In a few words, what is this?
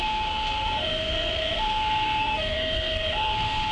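level crossing alarm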